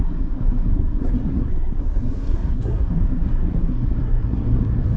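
Steady low rumble of a vehicle on the move, with a brief hiss about two and a half seconds in.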